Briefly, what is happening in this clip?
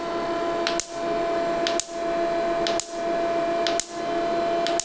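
Er:YAG laser pulses ablating a bone sample.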